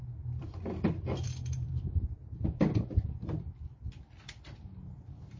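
Metal hand tools clinking and jangling in several short bursts, over a steady low hum.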